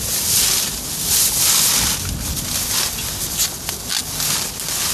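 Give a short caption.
Thin plastic bags crinkling and rustling as hands rummage through them, in irregular bursts with sharp crackles.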